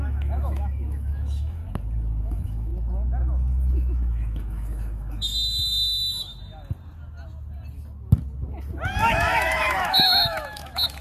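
Referee's whistle blows once for about a second, then about three seconds later a beach-soccer ball is struck with a single sharp kick. Several onlookers shout right after the kick, with a second short whistle blast among them. A steady low rumble fills the first half.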